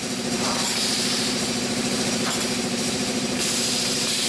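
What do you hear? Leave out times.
Automatic pneumatic PVC pipe bending machine running, a steady machine hum with occasional sharp knocks and clatter from its moving parts and pipes.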